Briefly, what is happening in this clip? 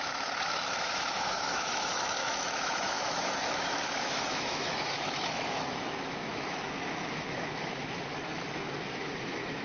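Class 31 diesel-electric locomotives running under power with their train.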